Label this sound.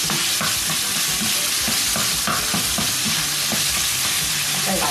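stir-frying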